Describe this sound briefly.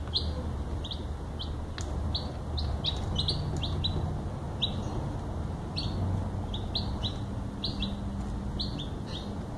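A few Silver Laced Wyandotte chicks, a few days old, peeping: many short, high peeps at an irregular pace.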